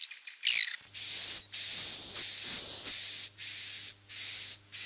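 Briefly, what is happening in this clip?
Recorded swiftlet calls used as a roosting lure (suara inap) to draw swiftlets into a swiftlet house: high, rapid chirping.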